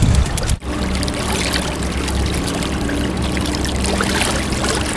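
Water trickling and splashing along the hull of an inflatable boat moving under an electric trolling motor, with a faint low steady hum. There is a brief dropout about a second in.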